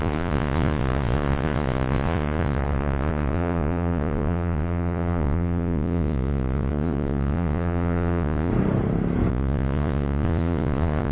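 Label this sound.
engine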